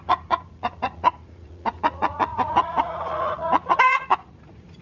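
Hen clucking in quick runs of about five clucks a second, breaking off briefly, then a longer drawn-out squawk about three seconds in and a sharp call just after, before falling quieter near the end.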